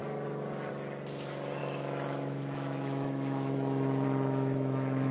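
A steady engine hum, one unchanging pitch with many overtones, growing slightly louder about halfway through.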